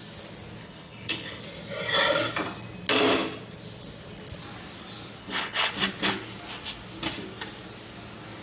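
Kitchenware clattering against an iron tawa: a scrape, then one sharp knock about two and a half seconds in with a short ring, followed by a quick run of lighter taps and scrapes.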